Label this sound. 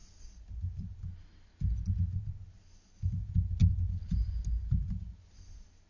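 keyboard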